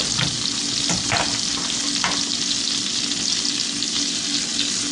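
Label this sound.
frying food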